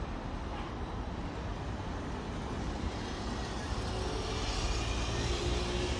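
Airbus A320 jet engines at takeoff power, heard at a distance as a steady rumble that grows louder from about four seconds in, with a whine and a high rushing hiss coming in over it.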